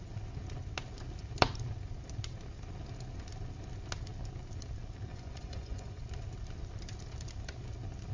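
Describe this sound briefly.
Wood logs burning in a fireplace, crackling with scattered small pops over a low steady rumble.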